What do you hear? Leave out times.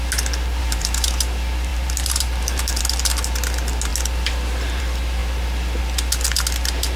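Computer keyboard typing: faint, irregular runs of key clicks with short pauses, over a steady low hum.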